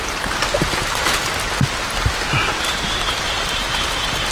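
Shallow water splashing and lapping around people wading in it, with scattered small splashes and ticks.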